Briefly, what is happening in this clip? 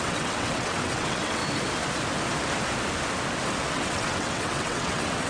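Waterfall pouring into a pool: a steady, even rush of falling water with no breaks or changes.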